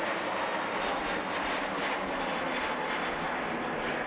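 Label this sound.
jet airliner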